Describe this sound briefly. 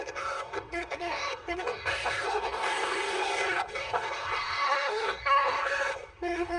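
Telolet (basuri) multi-tone air horns playing a tune in steady stepped notes.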